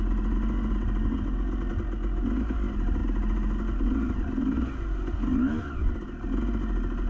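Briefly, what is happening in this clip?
Off-road motorbike engine running under load on a trail, its pitch rising and falling over and over as the throttle is worked, over a steady low rumble.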